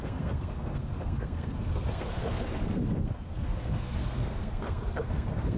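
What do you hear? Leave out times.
Wind buffeting the microphone over open water, with water sloshing and splashing around a stand-up paddle board as it is paddled along, a few strokes standing out.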